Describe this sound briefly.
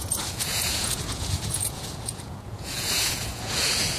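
Dry fallen leaves crackling and rustling under a dog running and bounding through them.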